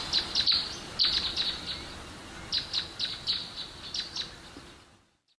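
Small birds chirping: a string of short, quick chirps, each sliding down in pitch, in a few clusters that thin out and stop about four and a half seconds in.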